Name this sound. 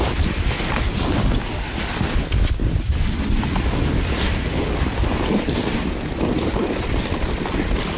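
wind noise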